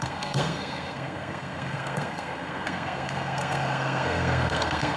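Light, sharp clicks and taps of a precision screwdriver and tiny screws on a phone's frame and a screw mat while the screws are backed out one by one, the loudest click about half a second in. A low steady hum runs underneath and gets a little louder near the end.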